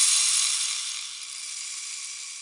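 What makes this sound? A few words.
hiss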